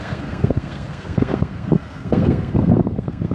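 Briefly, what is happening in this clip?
Two Austerity 0-6-0 saddle tank steam locomotives working a train past, their chimney exhaust beats coming in a fast, even rhythm that grows louder as they approach.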